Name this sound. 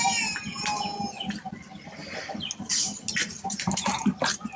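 animal call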